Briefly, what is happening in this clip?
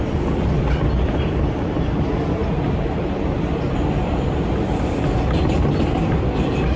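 R160B subway car running at speed, heard from inside.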